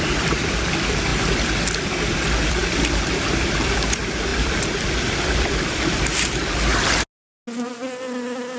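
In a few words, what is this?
insect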